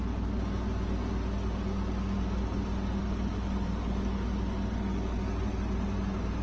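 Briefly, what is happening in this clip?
A steady low hum with an even hiss over it that does not change throughout.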